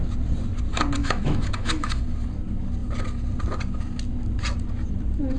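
Cavalier King Charles Spaniel puppies playing and chewing on cardboard tubes: scratchy rustling and scattered clicks, with a few short low grunts.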